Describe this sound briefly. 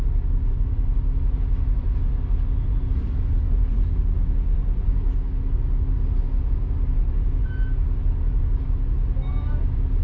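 Double-decker bus engine and drivetrain running under the upper deck.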